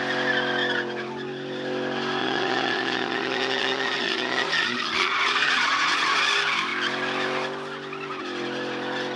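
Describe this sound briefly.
Chevrolet Silverado pickup doing donuts, its engine held at steady high revs with a few brief dips while the spinning rear tyres screech.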